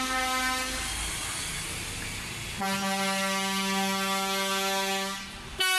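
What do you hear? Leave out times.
Air horns of lorries driving past in a slow convoy.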